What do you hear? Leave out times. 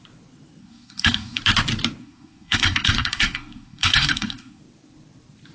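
Typing on a computer keyboard: several short bursts of rapid keystrokes with pauses between them.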